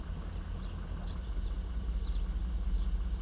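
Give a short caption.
Steady low rumble of wind on the microphone, with a small bird chirping over and over in the background.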